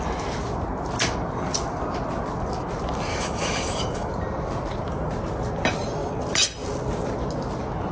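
Chef's knife trimming fat from beef fillets on a bamboo cutting board: a few sharp knocks of the blade against the wood, the loudest about six seconds in, and a short cutting stroke around three seconds in, over a steady background noise.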